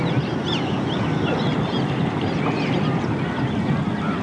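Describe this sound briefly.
Many birds calling in short overlapping chirps over a steady rush of flowing river water.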